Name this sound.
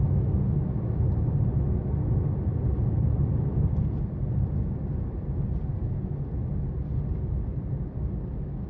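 car interior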